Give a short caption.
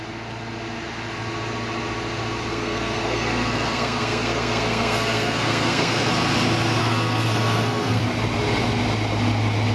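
Diesel freight locomotive passing close by.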